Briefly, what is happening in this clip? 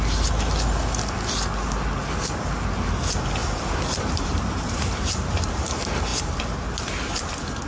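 Steering-stem bearing being hand-packed with heavy-duty grease, pressed and rolled in a gloved palm.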